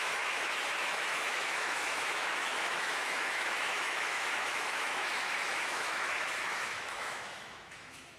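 Audience applauding steadily, the clapping dying away over the last second or two.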